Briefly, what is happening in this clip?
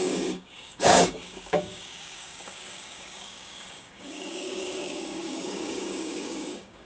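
Cobra hissing with its hood spread, a defensive warning. There is a long breathy hiss.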